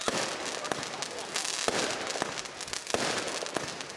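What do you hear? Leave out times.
Nico 'Big Ben' firework going off.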